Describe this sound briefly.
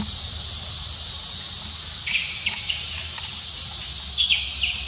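A steady, high-pitched chorus of insects shrilling without a break, over a low rumble.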